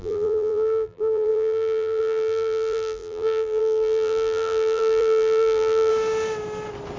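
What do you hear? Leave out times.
Steam locomotive whistle of the 1875 wood-burning engines Eureka and Glenbrook.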